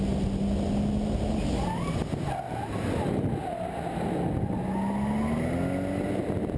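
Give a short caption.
Toyota Supra's engine under hard track driving.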